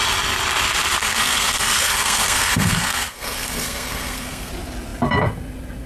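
Water poured into a hot nonstick frying pan of fried-tofu pouch dumplings sizzles and hisses for about three seconds, with a soft knock near the end of it. About five seconds in, a glass lid is set on the pan with a short ringing clatter, while a fainter sizzle goes on beneath.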